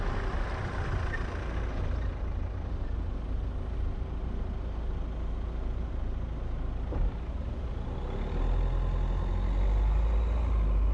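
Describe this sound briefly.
Car driving: engine running over a heavy low road rumble.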